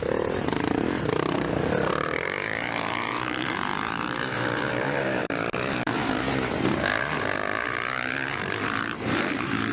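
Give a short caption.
Several motocross bikes racing on a dirt track, their engines revving up and down through the gears.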